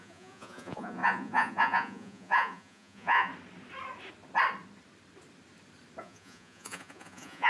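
A dog barking: a run of short barks a little over half a second in, then single barks spaced irregularly, the last one near the end.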